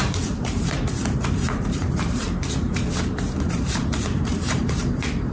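A deck of playing cards being shuffled by hand: a run of soft, irregular card-on-card clicks and flicks, several a second.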